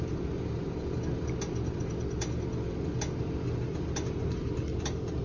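Cherry tomatoes cooking in oil and a little water in a steel pot, spitting with short sharp pops about once a second over a steady low rumble.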